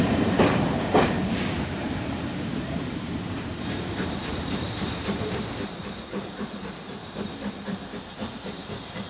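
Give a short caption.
Steam-hauled passenger coaches rolling past a platform, steam hissing from beneath the carriages.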